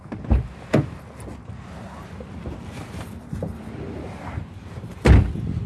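A Jeep's driver's door being opened, with a couple of sharp clicks from the handle and latch about half a second in, then slammed shut with a heavy thud about four and a half seconds in.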